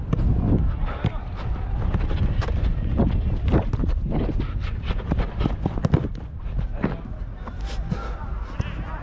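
Football game heard through a head-mounted action camera: wind rumble on the microphone, with footfalls and ball touches on artificial turf. Players call out near the end.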